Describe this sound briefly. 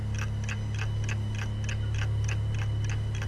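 A clock ticking steadily and evenly over a low, steady hum.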